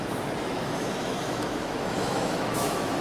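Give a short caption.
Steady, even background noise with no voice standing out above it.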